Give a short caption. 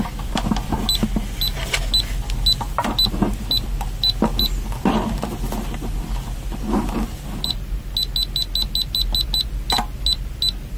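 UNI-T UT123D multimeter's buzzer chirping in NCV (non-contact voltage) mode.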